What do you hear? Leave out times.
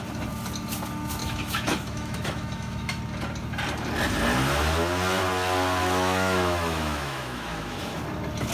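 Conmach BlockKing-09MS hydraulic block-making machine running a production cycle: a steady machine hum with clanks and knocks of the mould and press.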